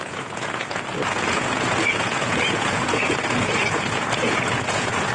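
Rain pattering on a tent's fabric, heard from inside the tent: a steady hiss that fades in at the start, with scattered separate drop taps.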